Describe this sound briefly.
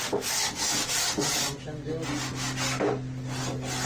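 Hand-sanding bare wood: rapid scraping strokes of sandpaper rubbed over a wooden box frame.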